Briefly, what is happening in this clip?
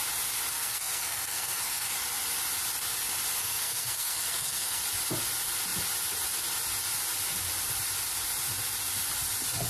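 Sliced onions, tomatoes and green chillies sizzling in a frying pan, a steady hiss.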